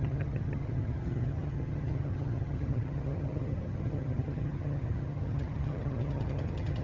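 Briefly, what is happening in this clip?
White cockatoo's beak clicking against the wire cage mesh.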